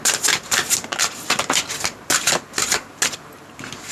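Tarot cards being handled and shuffled: a quick, irregular run of crisp card snaps and slaps that stops about three seconds in.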